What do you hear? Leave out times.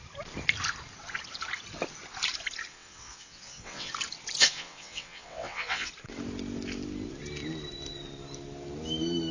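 Water splashing and dripping as a dip net is swept and lifted through a shallow stream, with wading steps.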